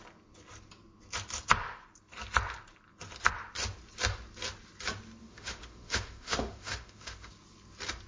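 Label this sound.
knife chopping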